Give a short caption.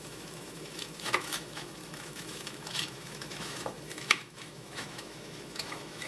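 A small sharp knife slicing open fried arepas on a kitchen countertop.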